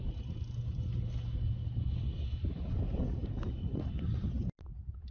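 Low, buffeting rumble of wind on the microphone in a pasture, cutting off abruptly about four and a half seconds in; a quieter stretch with a few faint clicks follows.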